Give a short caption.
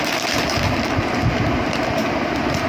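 Plastic chip bag crinkling and dry corn chips crunching in short bursts as two monkeys reach in and eat, over a steady rushing of heavy rain.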